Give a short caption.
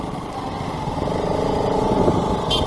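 Bajaj Pulsar RS200 motorcycle engine running at low speed, a steady low rumble.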